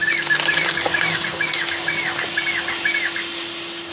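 A small bird calling in a quick run of short chirps, about four a second, with the rustle and clicks of rubber kitchen gloves being pulled onto the hands, over a steady low hum.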